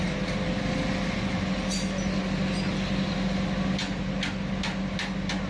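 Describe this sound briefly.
Flatbed crane truck's engine running steadily to power its loading crane.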